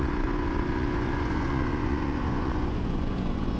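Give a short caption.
Hero Xpulse 200 4V's single-cylinder engine running through a Norifumi Noctus T5 aftermarket exhaust as the bike is ridden.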